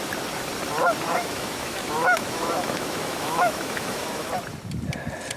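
Geese honking: short, separate calls spaced a second or so apart over a quiet background. The calls stop about four and a half seconds in, giving way to low rustling.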